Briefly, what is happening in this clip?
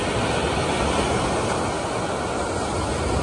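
Steady rush of breaking waves in an artificial surf pool, an even, unbroken wash of water noise.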